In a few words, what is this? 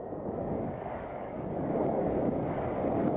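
wind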